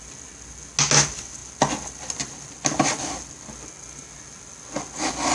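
A plastic pen set down on the desk with a sharp clack about half a second in, followed by a few softer knocks and rustles of a hand and arm moving over the desk and cards.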